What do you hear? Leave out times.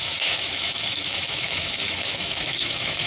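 Sliced onions and whole spices sizzling in hot oil in a metal kadai, with a wooden spoon stirring and knocking against the pan now and then.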